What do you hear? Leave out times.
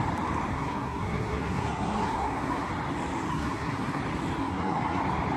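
Steady rumble and hiss of a taxiing Air Canada Boeing 777's twin GE90 jet engines at low idle thrust, swelling and easing slightly as it rolls past.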